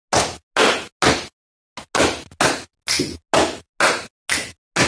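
Body percussion in a steady counted rhythm: hand claps, pats on the thighs and finger snaps, about two and a half strokes a second, with a short rest about one and a half seconds in.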